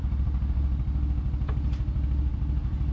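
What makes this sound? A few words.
ATV engine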